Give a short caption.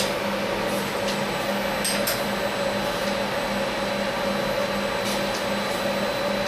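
Light metallic clicks and taps, about ten scattered through, as a hex key works the hold-down clamp bolts of a machine vise on a CNC milling table, over a steady hum.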